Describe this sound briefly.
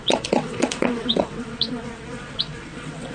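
A faint steady buzzing hum with brief high peeps from young chicks now and then.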